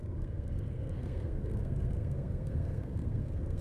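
Car driving along a town street, heard from inside the cabin: a steady low rumble of engine and tyre noise.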